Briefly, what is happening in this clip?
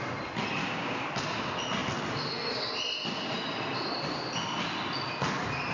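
Volleyball rally on a hardwood indoor court, opening with a jump serve: sharp hits of the ball and short high squeaks of shoes on the wooden floor, all echoing in the large sports hall.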